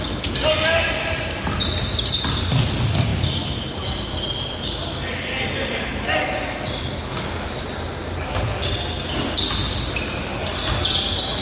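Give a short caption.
Basketball dribbling and bouncing on a hardwood gym floor amid players' voices, echoing in a large gym.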